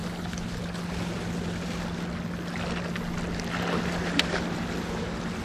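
Wind on the microphone and sea noise, with a steady low hum throughout and a few faint ticks.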